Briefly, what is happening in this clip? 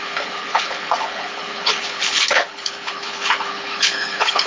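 Scattered clicks, taps and knocks of a steel tape measure and a spirit level being handled against a radiator and a wall.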